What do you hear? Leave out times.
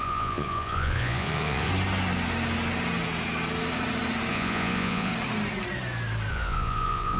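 Car engine running under way.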